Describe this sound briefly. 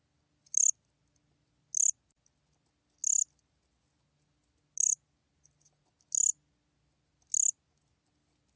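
A 곰귀뚜라미 (bear cricket) chirping, recorded at 23 °C.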